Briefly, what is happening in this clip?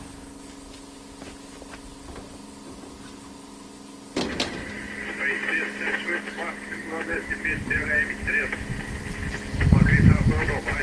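Diesel-electric freight locomotive idling with a steady hum.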